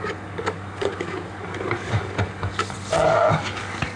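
Scattered light knocks and clicks from objects being handled, with a louder brief scrape about three seconds in, over a steady low hum.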